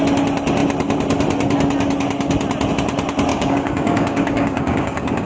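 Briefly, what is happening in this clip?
Motorboat engine running steadily, a rapid, even chugging clatter with a constant low hum under it.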